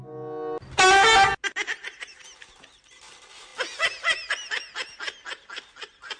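A loud, short horn-like blast about a second in, followed by a person's giggling laughter in quick bursts.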